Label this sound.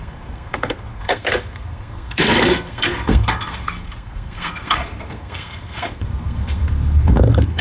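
tractor engine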